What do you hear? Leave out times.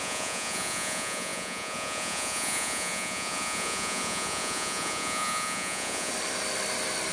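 Dyson upright vacuum cleaner running on thick carpet, a steady high motor whine that wavers slightly in pitch as the cleaner head is pushed back and forth.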